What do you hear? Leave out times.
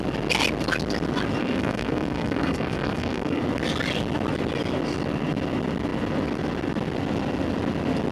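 Steady cabin noise of an Airbus A321 taxiing, a low engine and air-conditioning rumble and hum heard from a window seat.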